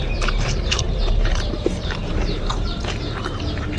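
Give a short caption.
Close-up eating sounds of fried rice eaten by hand: chewing with repeated small wet clicks and smacks. Short high chirps of birds in the background.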